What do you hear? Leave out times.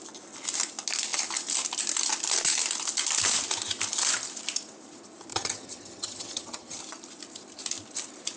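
Thin plastic wrapping strips crinkling and tearing as they are peeled off a Toy Mini Brands capsule ball.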